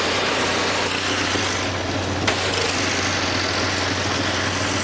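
Pressure-washer spray hissing against a pickup's fender and mud-packed wheel well, over the steady drone of an engine running. The hiss thins briefly about two seconds in, and there is a single sharp click.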